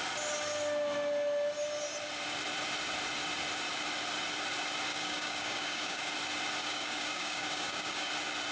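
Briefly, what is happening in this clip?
CNC wood router's spindle running at speed and cutting a wooden board, a steady whine over cutting noise. It grows briefly louder.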